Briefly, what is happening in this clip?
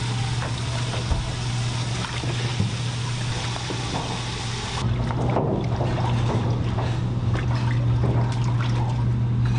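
Water from a sink sprayer running and splashing onto beef ribs in a stainless-steel sink as they are rinsed.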